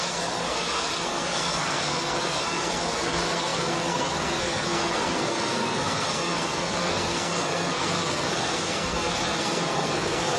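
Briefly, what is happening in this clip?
Boeing 787's jet engines idling as the airliner taxis slowly in: a steady rushing hiss with faint, steady high whistling tones.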